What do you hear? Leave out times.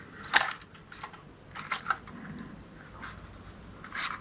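Irregular light plastic clicks and scraping as a DJI Mavic Mini drone is handled and its folding arms are swung shut.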